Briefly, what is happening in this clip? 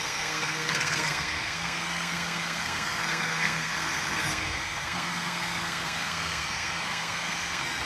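Angle grinder running steadily with its disc pressed against a rusty steel knife blade.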